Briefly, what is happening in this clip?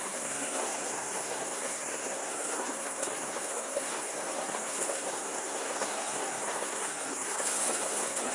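Gunite spraying: compressed air blasts the dry concrete-and-sand mix through the hose, and it is wetted at the nozzle and shot against the pool wall with a loud, steady rushing hiss.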